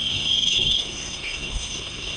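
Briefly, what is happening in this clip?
Crickets chirping in a steady, evenly repeating pattern.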